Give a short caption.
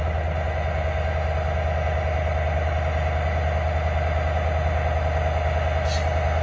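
EMD SD70ACu diesel-electric locomotive approaching slowly and drawing alongside.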